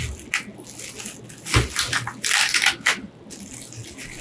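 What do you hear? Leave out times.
Plastic bubble wrap crinkling and rustling in several bursts as it is handled.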